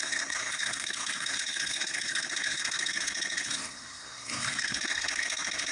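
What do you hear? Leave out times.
Drill-driven hole saw in a Rogue Fabrication tube notcher cutting a notch into an oiled metal tube: a steady, high-pitched grinding screech of the spinning saw biting into the tube.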